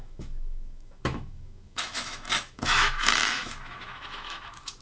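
Small metal rack screws and cage nuts clicking and scraping as a hand pushes them around on a wooden desktop. A few separate clicks come first, then a busier flurry about two seconds in.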